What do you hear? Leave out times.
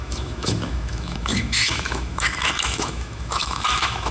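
Clear glitter slime being pulled out of its jar and stretched by hand: irregular sticky crackles, clicks and squelches.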